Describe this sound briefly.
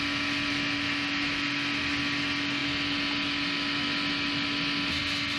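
Steady whooshing hiss with a steady low hum under it, the kind of noise a fan or running machine makes, unchanging throughout.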